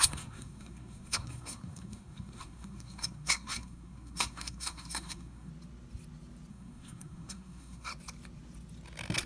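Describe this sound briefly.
Small metal clicks and short scrapes of a sealed go-kart axle bearing being pushed and twisted by hand into its cassette housing.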